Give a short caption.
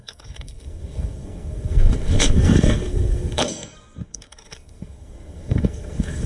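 A pistol fired a shot at a time at steel targets, about a dozen shots at uneven intervals, each crack answered by the ring of struck steel. Wind rumbles on the microphone between the shots.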